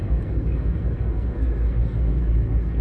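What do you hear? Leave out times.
Road noise inside a moving car.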